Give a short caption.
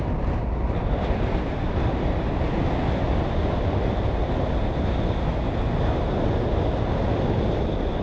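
Wind rushing over the microphone of a bicycle speeding downhill: a loud, steady roar of air with road rumble underneath. A thin high tone comes and goes over it.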